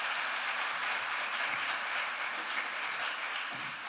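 Audience applauding, a steady spread of many hands clapping that begins to taper off near the end.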